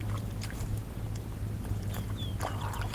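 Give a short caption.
Short splashes and sloshes of bare feet and hands in shallow muddy water, over a steady low hum.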